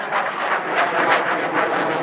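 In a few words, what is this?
jet aircraft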